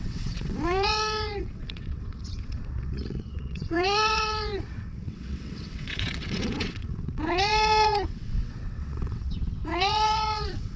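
Long-haired tabby cat meowing four times, each a drawn-out call of about a second that rises and then falls in pitch, spaced about three seconds apart.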